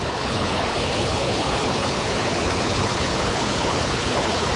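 Small waterfall in a mountain stream pouring into a pool: a steady, even rush of water.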